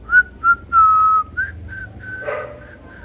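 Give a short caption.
Whistling.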